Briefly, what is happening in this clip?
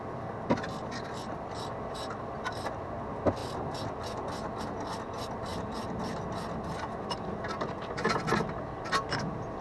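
Socket ratchet clicking in short runs as the 18 mm nut is backed off the bolt clamping the strut to the hub.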